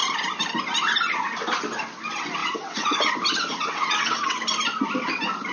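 A group of girls chattering at once, with high squeals mixed in.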